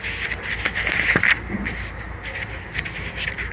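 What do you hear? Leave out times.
Paper of book pages rustling and crackling as they are handled and turned, in short scrapes.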